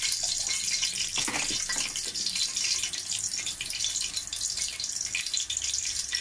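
Oil with whole spices (cinnamon, cloves, bay leaves) sizzling steadily in pans on the stove, with many small crackles.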